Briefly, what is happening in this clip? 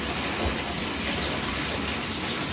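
Steady hiss of running water, unchanging throughout, with a couple of faint light knocks.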